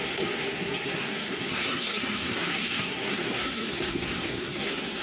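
Saltfish, onions, sweet peppers and tomatoes sizzling steadily as they fry in a large metal pot, with an occasional scrape of a spatula stirring them.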